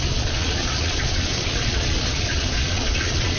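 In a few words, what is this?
shower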